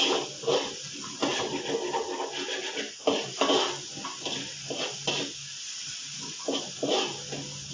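Metal spatula scraping and clinking against a steel wok in repeated irregular strokes as food is stir-fried, over a steady sizzle of frying.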